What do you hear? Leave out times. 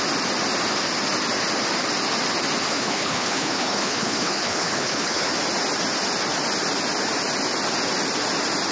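Wairere Falls, a waterfall tumbling over boulders in two streams, with a steady, unchanging roar of rushing water, more hiss than low rumble.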